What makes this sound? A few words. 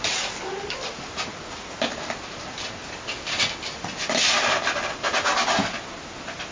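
kittens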